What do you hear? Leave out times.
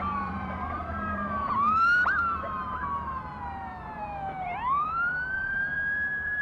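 Several emergency-vehicle sirens wailing over one another, with quick rising whoops.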